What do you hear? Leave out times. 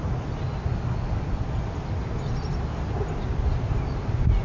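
Outdoor background noise.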